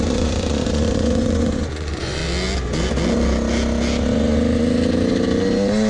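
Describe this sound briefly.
Dirt bike engine pulling under way. Its note holds steady, falls off and climbs again in rising sweeps as the throttle is rolled off and back on through the gears, with wind buffeting the microphone.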